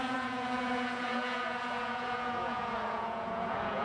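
Engines of several sport trucks running on the track together: a steady, layered engine drone that dips in pitch about three seconds in and rises again near the end.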